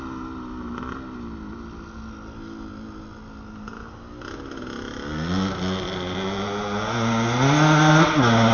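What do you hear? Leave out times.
Suzuki RM 125 single-cylinder two-stroke dirt bike being ridden, its engine note climbing and dropping as it revs through the gears.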